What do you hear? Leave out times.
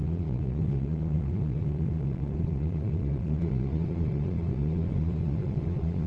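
Loud, steady cabin noise of an Embraer E190 airliner climbing after takeoff: a deep rumble of its GE CF34 turbofan engines and the airflow.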